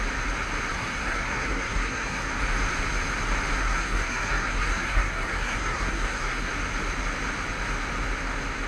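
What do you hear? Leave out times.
Honda CBF500 parallel-twin motorcycle riding along at road speed, with wind rushing over the camera microphone and the engine running underneath.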